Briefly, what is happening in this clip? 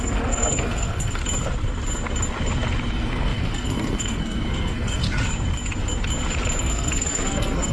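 Cannondale Scalpel Carbon SE 1 full-suspension mountain bike descending rough dirt trail: tyres rumbling over rocks and roots, the bike rattling and clattering with many small knocks.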